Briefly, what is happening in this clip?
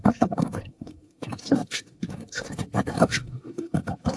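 Rustling and scratching of loose chopped glass-fibre strands as they are spread and pressed into a mold by hand. It comes in irregular bursts, with scattered light knocks in between.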